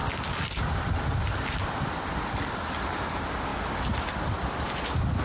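Footsteps as someone walks round a parked car, over a low rumble, with a sharp click at the start and another about half a second in.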